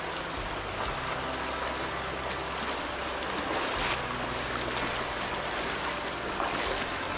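Steady rush of a fast-flowing trout stream running over rapids, with a couple of brief louder surges about halfway through and near the end.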